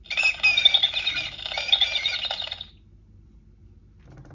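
The World of Eric Carle Hear Bear Roar sound book's small speaker plays its recorded bat sound: high, wavering squeaks and chirps lasting about two and a half seconds.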